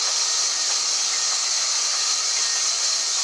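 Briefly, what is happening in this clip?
Sawmill band saw running as a crooked log is pushed through it and ripped into planks: a loud, steady, high hiss of blade through wood.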